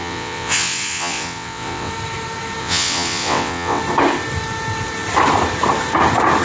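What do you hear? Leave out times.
SAIZAR automatic strapping machine running a transversal and longitudinal strapping cycle.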